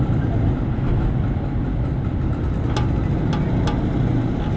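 Steady low rumble of distant city traffic, with three short sharp clicks a little past halfway.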